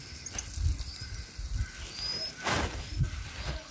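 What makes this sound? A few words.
bird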